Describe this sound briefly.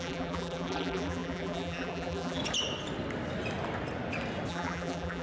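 Table tennis balls clicking off bats and tables in rallies, over the steady hubbub of a large hall with many tables in play and voices in the background.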